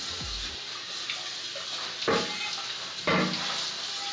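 Sorrel liquid pouring and trickling steadily through a kitchen strainer, with two sharp knocks of utensils about a second apart near the middle.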